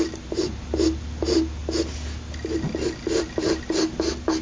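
Wooden pencil sketching on paper in short, quick repeated strokes, about three a second, a faint scratching.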